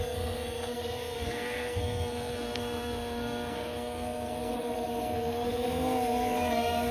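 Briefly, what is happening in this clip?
JJRC M02 RC airplane's electric motors and propellers whining steadily while it hangs nose-up in a hover.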